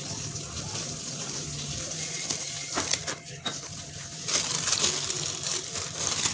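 Crinkling of a thin plastic bag being handled, with scattered small crackles, louder and busier from about four and a half seconds in.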